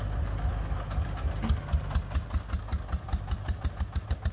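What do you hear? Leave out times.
Single-cylinder diesel engine of a soil-loaded công nông farm truck chugging.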